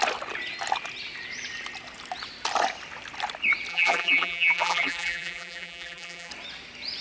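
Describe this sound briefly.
Muddy water splashing and sloshing in irregular bursts as a plastic toy dump truck is pushed through a shallow puddle by hand. Birds chirp throughout.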